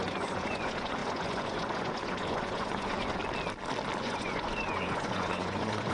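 Pot of fish and vegetables in coconut sauce bubbling at a steady simmer, a dense, even crackle of bubbles.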